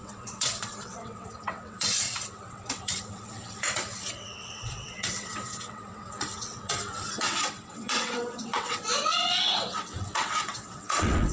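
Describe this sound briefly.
Metal spoon clinking and scraping against plates and the rim of a kadhai as roasted vegetables are pushed into the pan a little at a time: irregular sharp clinks.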